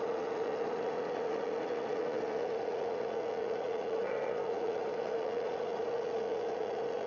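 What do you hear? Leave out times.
Small electric motors of radio-controlled construction models running with a steady whine, the pitch of some higher tones sliding as they change speed.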